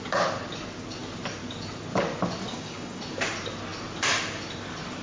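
1880s Winterhalder & Hofmeier triple-fusee mantel clock ticking steadily, about three ticks a second, while its wooden case is turned on a glass tabletop. The case gives five sharp knocks, the loudest about a third of a second in and near the end.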